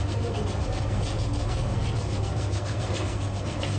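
Quick, rhythmic scrubbing strokes on the skin of a foot, several strokes a second, as the sole and heel are rubbed or filed by hand, over a steady low hum.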